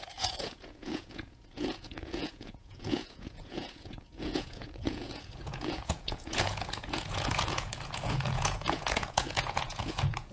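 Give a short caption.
A person crunching and chewing food right at the microphone: a dense run of short, crisp crunches and mouth sounds.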